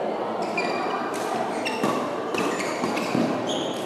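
Badminton rally: several sharp racquet hits on the shuttlecock, about one every half to one second, with short high sneaker squeaks on the court floor, over the steady din of a large echoing sports hall.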